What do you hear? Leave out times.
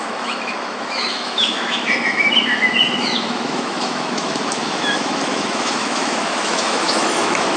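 Wild birds calling over a steady background hiss.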